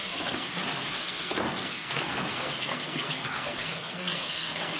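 Electric radio-controlled monster trucks racing on a concrete floor: motor whine with high-pitched tyre and drivetrain noise.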